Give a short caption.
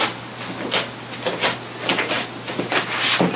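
Hands softly pressing and patting soapy, wet wool roving, faint irregular pats.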